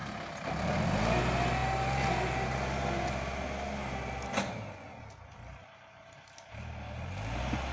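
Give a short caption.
Kubota L5018 compact tractor's diesel engine running under load as it pushes and grades soil with a front blade, its pitch stepping up and down as the load changes.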